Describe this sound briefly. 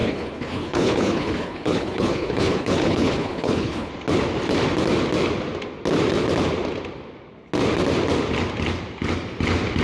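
Fireworks display.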